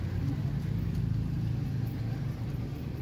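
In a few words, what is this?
traffic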